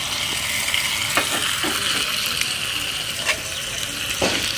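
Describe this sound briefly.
Ribeye steak sizzling steadily in a hot cast iron skillet, with a few light clicks of metal tongs and a knife against the pan.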